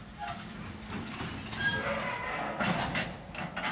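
Norfolk Southern caboose and freight car rolling slowly on the track: irregular metallic clanks and knocks from the wheels and couplers, loudest about two seconds in and again near the end, with a few short squeaks over a low rumble.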